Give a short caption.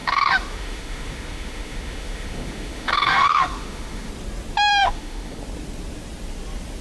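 Common cranes calling.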